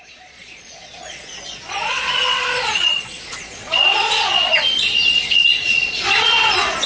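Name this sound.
shouting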